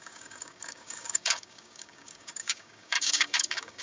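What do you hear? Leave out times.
Metal parts and hand tools handled on a wooden workbench while an old drill press is stripped down: a run of clinks, knocks and scrapes from the steel quill and the old electric motor.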